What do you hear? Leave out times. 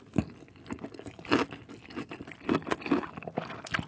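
Close-miked chewing and biting of sauced chicken drumsticks, with crunching and repeated sharp clicks and smacks as the meat is torn off and chewed.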